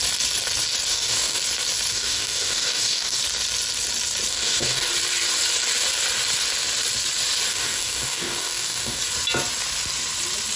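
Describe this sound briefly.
Diced carrots and peas sizzling in hot oil in a nonstick pan, stirred now and then with a silicone spatula that scrapes and taps against the pan.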